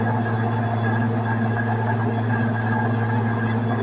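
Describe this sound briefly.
Electric stone flour mill (atta chakki) running, a loud steady motor hum with the even rush of grinding over it.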